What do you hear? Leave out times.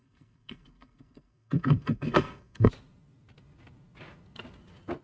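Computer keyboard keystrokes: a few separate taps.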